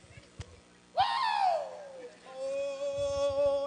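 A man's wordless voice acting out a smoker: a loud falling cry about a second in, then a steady hummed note held for over a second near the end.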